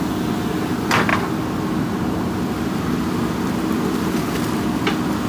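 JCB 3DX backhoe loader's diesel engine running steadily as the backhoe digs, with a sharp knock about half a second in and a lighter one near the end.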